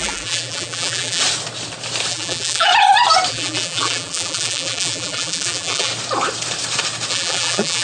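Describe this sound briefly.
Plastic bag and bubble wrap crinkling and rustling in the hands as a part is unwrapped, in many small scattered crackles.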